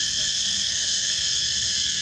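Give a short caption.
Dense chorus of insects, a steady shrill drone that holds unchanged throughout.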